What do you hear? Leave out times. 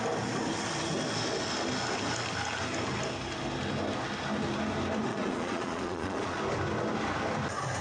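Hornby Rocket model steam locomotive and its coaches running around the track: a steady whirr of the small electric motor and the wheels on the rails.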